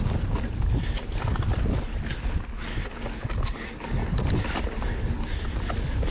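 Scott Spark RC mountain bike ridden over rough trail: wind rushing over the action camera's microphone, with a dense run of irregular clicks and rattles from the bike and tyres on bumpy ground.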